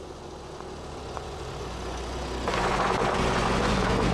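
A car driving along a snow-covered road: its engine hum grows slowly louder as it approaches, then about two-thirds of the way through it passes close by with a loud rush of tyres crunching over packed snow.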